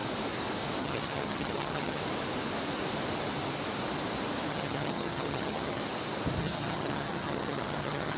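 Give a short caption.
Rushing river: a steady, even noise of fast-flowing water.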